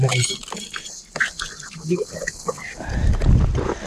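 Rock hammer scraping and knocking in a crumbly rock-and-mud crystal pocket, in a series of small irregular clicks. A low rumble on the microphone swells in the last second.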